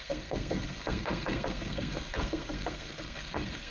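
Pork pieces frying in a non-stick pan, crackling and spattering in irregular sharp pops several times a second, while chopsticks press the meat against the pan.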